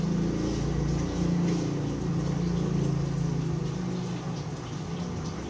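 Steady low machine hum with a continuous airy hiss, as from a small motor or blower running.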